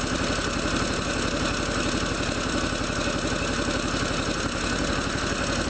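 Riding mower engine running at low idle through a newly fitted small muffler: a steady, evenly pulsing exhaust note, loud enough to read about 80 to 83 dB on a sound meter held close by.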